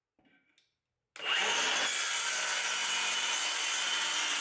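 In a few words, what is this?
circular saw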